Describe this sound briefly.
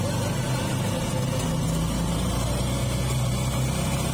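Motorcycle engine running steadily while being ridden along a road, its pitch shifting slightly with the throttle, over a constant rush of road noise.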